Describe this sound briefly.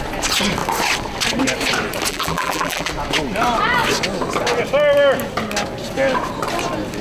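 Pickleball rallies: repeated sharp pops of paddles hitting the plastic ball, here and on neighbouring courts, over background voices talking.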